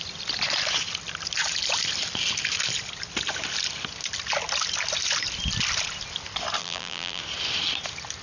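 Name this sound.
water splashing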